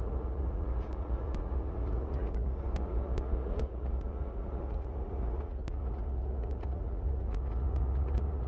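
Steady low drone of a transport truck's diesel engine and tyres while cruising, heard from inside the cab, with faint, irregular ticks over it.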